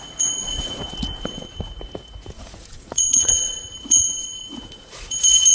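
A pony's small metal bell ringing as it eats hay: one clear ringing note that dies away, then is struck again about three times in the second half. Faint crunching of the hay being chewed comes through in the quieter stretch between.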